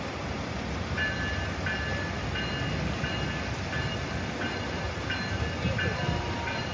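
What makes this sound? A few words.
crossing bell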